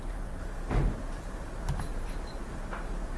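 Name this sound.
computer mouse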